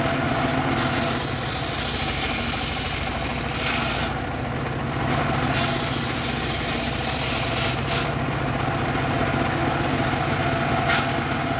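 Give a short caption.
Mobile circular saw bench ripping boards of weru wood. The power unit runs steadily throughout, while the blade's high cutting noise comes in with each pass through the board and drops back several times between passes.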